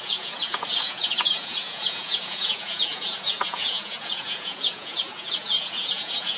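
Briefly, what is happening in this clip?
Baya weaver colony chattering: a dense, continuous stream of rapid high chirps and ticks from males at their nests.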